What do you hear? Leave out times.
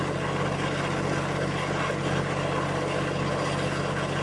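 An engine idling steadily, a constant even hum with no change in speed.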